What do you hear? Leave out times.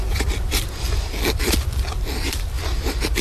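A hand saw cutting through wood with quick, even back-and-forth strokes.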